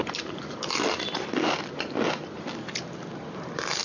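Close-miked chewing and mouth sounds of a person eating: irregular wet crunches and smacks, then a louder sucking slurp near the end as he licks food off his fingers.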